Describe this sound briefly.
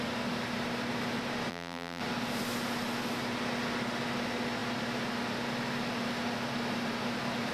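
Steady mechanical ventilation hum with a constant low tone, broken by a few faint knocks.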